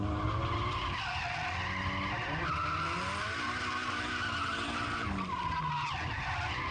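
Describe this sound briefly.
Nissan Silvia S13's turbocharged SR20 four-cylinder engine revving hard with continuous tyre squeal as the car drifts in a figure eight, heard from inside the cabin.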